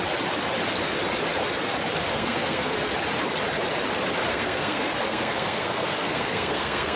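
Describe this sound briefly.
Fast-flowing river rushing steadily, a constant churning of water over a shallow bed.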